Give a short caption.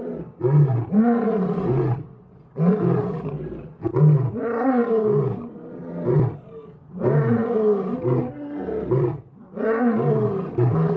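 Lion roaring.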